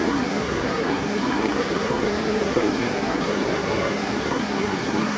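Steady mechanical hum over an even hiss, with a constant low drone that does not change.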